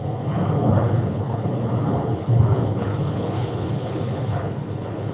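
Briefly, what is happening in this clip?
Low, uneven rumbling noise from an outdoor recording at a seawater pumping outlet on sea ice.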